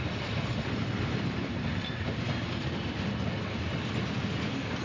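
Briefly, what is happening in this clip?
Loaded freight wagons rolling steadily along the track, a continuous rumble of wheels on rails with brief faint wheel squeals.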